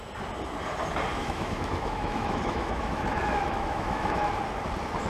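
Electric multiple-unit passenger train running past the platform close by. The loud rumble of its wheels on the rails swells about half a second in, and a steady whine comes in over it.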